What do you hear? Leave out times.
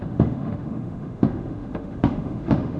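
Fireworks bursting in the distance.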